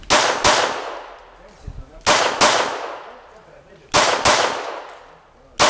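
Browning Model 1910 pistol in 7.65 mm (.32 ACP) fired in double taps: three quick pairs of shots about two seconds apart, then the first shot of a fourth pair near the end. Each shot is followed by a short ringing tail.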